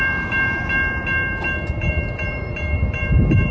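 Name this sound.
crossing bell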